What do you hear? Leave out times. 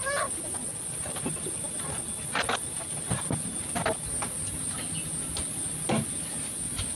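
Wooden boards knocking against each other and the trestle as they are lifted and shifted: about six separate knocks.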